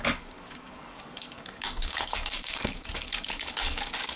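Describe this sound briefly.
Clear plastic wrap crinkling and tearing as it is pulled off a hanger box of baseball cards.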